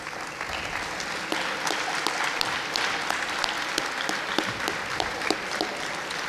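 Audience applauding. One person claps sharply close to the microphone at an even pace of about three claps a second through the middle of it, and the applause tails off near the end.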